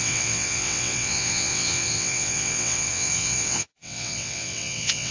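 Steady chorus of insects trilling, several high-pitched tones held without a break. The sound cuts out completely for a moment about three and a half seconds in, and a single sharp click comes near the end.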